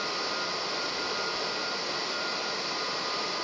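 Single-phase centrifugal compressor running steadily at about 12,300 rpm: an even rush of air with a thin, steady high whine.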